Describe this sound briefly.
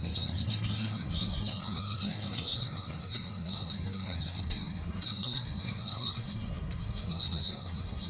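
M4 Sherman tank on the move, its engine a steady low drone under a continuous high squeal and scattered clanks from its steel tracks.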